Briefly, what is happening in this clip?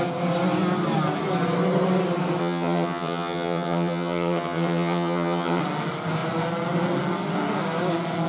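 Several two-stroke 125 cc underbone racing motorcycles at full racing revs, their overlapping engine notes rising and falling in pitch as the riders shut off and open the throttle through the corners.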